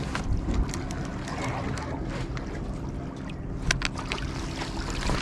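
Sea water lapping and sloshing against concrete breakwater blocks over a steady low rumble, with scattered sharp clicks and taps.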